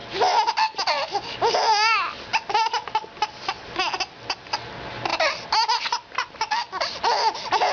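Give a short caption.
A baby laughing hard: repeated high-pitched belly laughs and squeals in quick bursts, some wavering up and down, with gasping breaths between.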